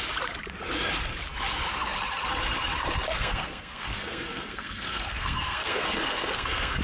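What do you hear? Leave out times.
Lake water splashing and trickling close to the microphone.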